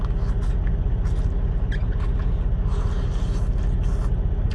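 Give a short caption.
Steady low idling drone of a diesel engine, heard inside a semi truck's cab, with an even hum over it. Scattered small clicks and slurps of a fork in a paper cup of instant noodles being eaten.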